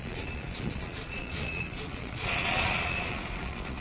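Old-model Ashok Leyland tractor-trailer truck on the move, with a thin, high-pitched squeal coming and going over the rumble of the road.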